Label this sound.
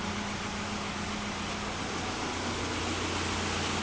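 machine hum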